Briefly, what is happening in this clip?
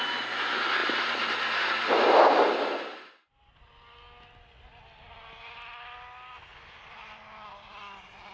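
Skoda Fabia R5 rally car's 1.6-litre turbo four-cylinder and road noise heard from inside the cabin at speed.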